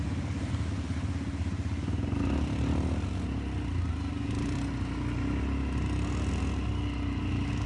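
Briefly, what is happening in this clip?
ATV engines running steadily while the quads ride along a rough trail, a constant droning hum that holds one pitch, with a few brief rushes of hiss now and then.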